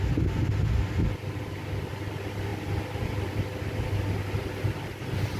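Steady low hum of room noise, with a few low thumps in the first second or so.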